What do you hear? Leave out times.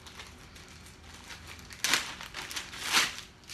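Clear plastic poly bag crinkling as it is handled and opened around a folded fabric tote.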